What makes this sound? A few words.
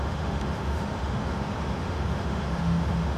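van engine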